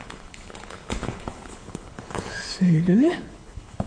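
Canvas cab cover being handled and fitted onto a tractor's cab frame: soft rustles and a few light clicks. About three seconds in, a short vocal sound rises in pitch.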